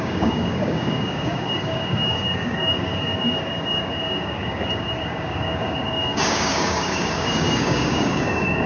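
Inside a city bus: steady engine and cabin rumble with a thin high steady tone. About six and a half seconds in comes a sudden loud hiss of compressed air from the pneumatic doors that lasts about two seconds. The engine rumble grows louder near the end as the bus moves off.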